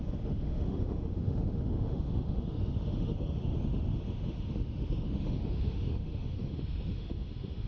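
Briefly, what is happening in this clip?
RC Ugly Stick model airplane's engine running slowly through the touchdown and rollout, a faint high whine over a steady low rumble.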